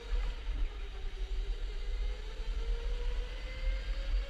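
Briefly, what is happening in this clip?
Electric go-kart motor whining, heard from a camera mounted on the kart. The pitch climbs as the kart speeds up and sinks as it slows.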